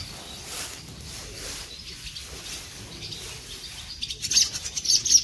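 Small birds chirping, with a louder cluster of sharp, high chirps about three and a half seconds in.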